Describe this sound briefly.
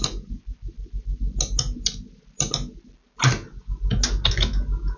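Computer mouse clicking.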